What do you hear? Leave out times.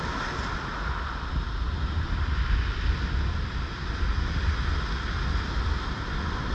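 Heavy surf from a rough sea breaking and washing around rocks: a continuous rush of water with wind rumbling on the microphone.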